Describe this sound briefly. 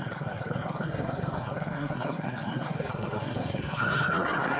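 Engine of a moving road vehicle running at a steady cruise.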